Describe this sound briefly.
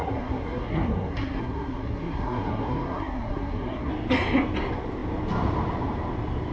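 Racquetball rally in an enclosed court.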